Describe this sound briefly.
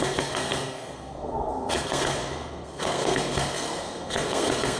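Airsoft rifle firing a series of short full-auto bursts, several in a row with brief pauses between, each a rapid string of sharp clicking shots.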